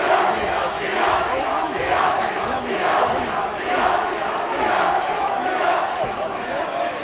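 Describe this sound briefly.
Basketball being dribbled on a gym's hardwood floor under the noise of a packed crowd of spectators talking and shouting.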